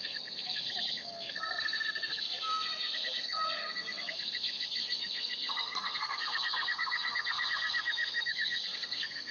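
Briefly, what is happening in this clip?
Birds chirping and calling steadily, with short repeated trills and bursts of rapid chirping.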